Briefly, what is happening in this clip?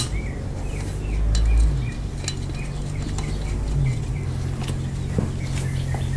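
Scattered light metallic clicks and taps as a motorcycle's valve cover is seated by hand and its bolts are set in, over a low steady hum.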